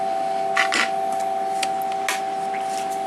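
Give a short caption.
Emco Compact 5 CNC lathe standing with its spindle stopped, giving a steady hum of a few fixed tones, with four sharp light clicks from handling at the machine during the manual tool change.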